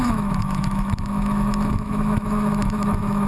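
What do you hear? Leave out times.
Yamaha FZX250 Zeal's 250 cc inline-four engine running on the move, picked up by a camera on the front fender. It holds a steady note.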